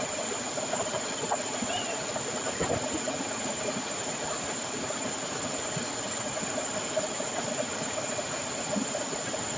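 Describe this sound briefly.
Submersible slurry pumps running in a sump pit: a steady hiss with a constant high whine and a lower hum. A few brief sharp ticks sound over it.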